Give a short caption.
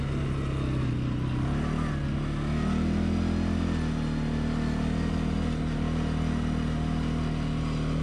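CFMOTO ATV engine running steadily under load on a dirt track.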